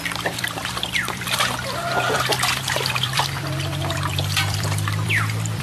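Water sloshing and trickling in an aluminium basin as hands rub and rinse small river fish, with water running off the handful of fish near the end. A steady low hum runs underneath.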